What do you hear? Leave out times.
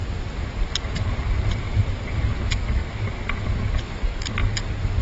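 Wind buffeting the camera microphone: a steady low rumble, with a few faint clicks scattered through it.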